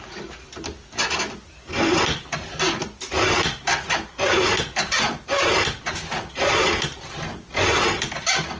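Double-bevel square file rasping across the cutter tooth of a chainsaw chain held in a Granberg File-N-Joint jig. The strokes are short and scratchy, coming about once a second and starting about a second in.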